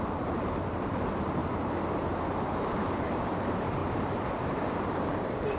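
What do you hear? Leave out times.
Wind rushing over the microphone of a camera riding on a moving scooter, over the scooter's engine and road noise, growing steadily louder; a low steady engine hum runs beneath.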